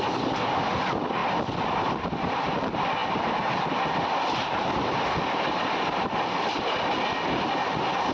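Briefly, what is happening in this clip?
Passenger train running: a loud, steady rumble and rattle of the coach on the rails.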